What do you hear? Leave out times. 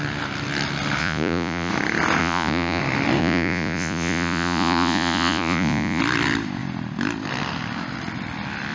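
Motocross dirt bike engines revving hard on the track, the pitch rising and falling again and again as the bikes accelerate and back off through the turns.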